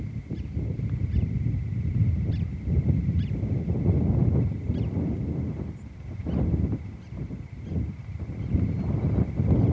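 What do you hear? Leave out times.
Outdoor ambience: irregular low rumbles with scattered soft knocks, over a faint steady high-pitched tone that holds throughout.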